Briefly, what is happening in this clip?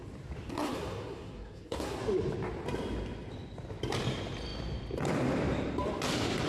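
Badminton rally: rackets striking a shuttlecock, a dozen or so sharp hits at an uneven pace, each echoing around the hall, with brief squeaks of shoes on the court floor between them.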